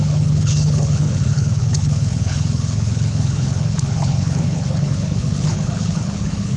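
A steady low hum of a running motor-vehicle engine, with a few faint short high ticks over it.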